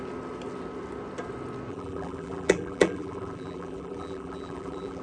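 Pork chops simmering in soy sauce in a wok, a steady soft bubbling hiss. Two sharp clicks about two and a half seconds in.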